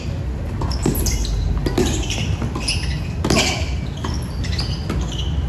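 Tennis ball struck by rackets and bouncing on a hard court during a doubles rally: about five sharp pops at uneven spacing, over a steady low rumble.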